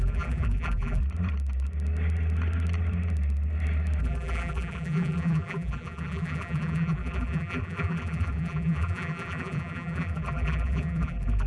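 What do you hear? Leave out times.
TrailMaster 150 XRX go-kart's GY6 150cc single-cylinder four-stroke engine running under way, its pitch rising and falling with the throttle.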